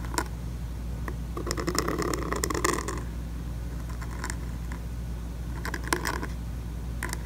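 Pointed steel dip-pen nib scratching faintly across paper as a letter is written. The longest run of short scrapes comes about one and a half to three seconds in, with a few single light ticks elsewhere, over a steady low hum.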